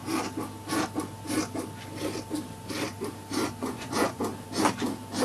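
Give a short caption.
Large tailor's shears cutting through cloth.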